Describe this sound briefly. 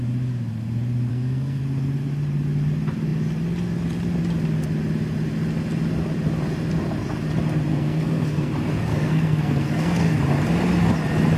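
Hummer H2's V8 engine working hard under load as the truck powers up a slippery mud hill.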